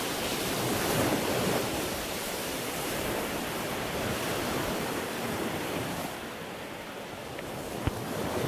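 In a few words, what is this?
ocean waves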